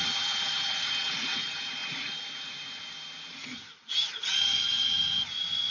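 Milwaukee Fuel cordless drill running steadily with a high whine as it bores a small hole slowly through a plastic kayak hull; it stops briefly about two-thirds of the way in and then starts again.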